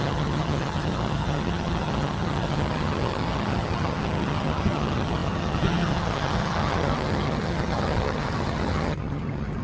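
Small moorland stream cascading over rock steps in a little waterfall: a steady rush of water, with a brief low thump about five and a half seconds in. Near the end it drops suddenly to a quieter, duller rush.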